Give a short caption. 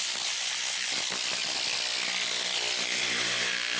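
Compressed-air blow gun with a brush nozzle hissing loudly and steadily as it blows debris out of a car's door panel and interior.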